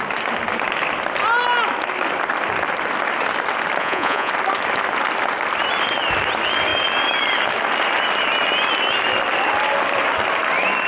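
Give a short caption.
Audience applauding steadily, with scattered high-pitched cheers above the clapping.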